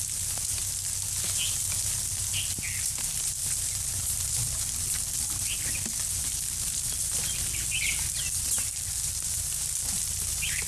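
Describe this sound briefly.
Forest ambience.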